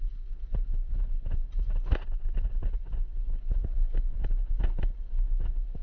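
Bicycle rolling over a loose gravel track, with irregular crunches and clicks of stones under the tyres over a steady low rumble of wind on the microphone.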